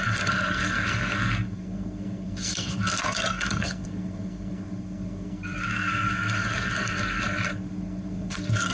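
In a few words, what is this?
gear motor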